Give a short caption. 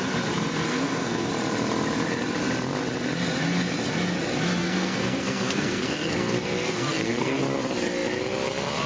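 Vintage 340-class two-stroke racing snowmobile engines running hard at a heat start, their pitch rising and falling several times as the sleds accelerate and lift off.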